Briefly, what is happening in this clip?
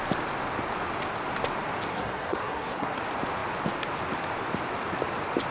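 Boots tapping and scuffing on an asphalt road over a steady hiss.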